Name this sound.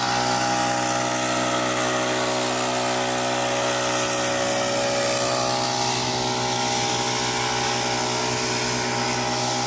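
leaf blower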